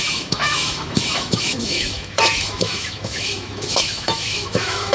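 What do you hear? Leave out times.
Metal spatula scraping and clinking against an aluminium wok, stirring sesame seeds as they dry-toast.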